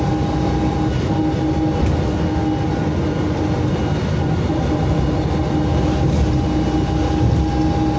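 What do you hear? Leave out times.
VDL DB250 double-decker bus's diesel engine and driveline running, heard from inside the saloon.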